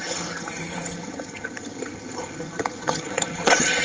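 A few light footsteps on the gym floor as the boxer jumps in, then one sharp slap of a boxing glove landing on a coach's punch mitt near the end.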